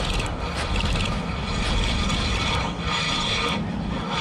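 Shimano Ultegra 1000 spinning reel being cranked, its gears and rotor giving a rough, scraping whir as a hooked trout is reeled in.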